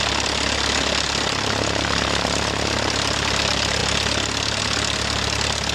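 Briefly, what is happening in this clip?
Van's RV-7 light aircraft's piston engine running steadily at low power on the ground, propeller turning, heard close up.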